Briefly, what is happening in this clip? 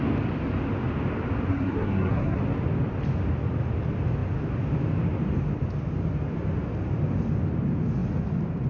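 Steady low rumble and hiss of background noise, even throughout, with no distinct events.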